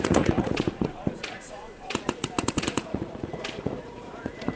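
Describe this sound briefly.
Paintball markers firing in long, very fast strings during a match.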